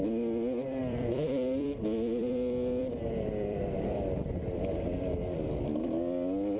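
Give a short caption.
Motocross bike engine under race throttle, heard from a camera mounted on the bike: its pitch climbs and drops back again and again as the rider accelerates through the gears and rolls off for corners and jumps.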